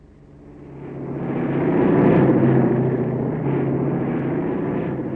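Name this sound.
aircraft engine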